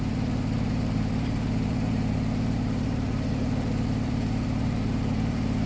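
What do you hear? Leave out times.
Circular sawmill running: the engine driving the large circular saw blade drones steadily.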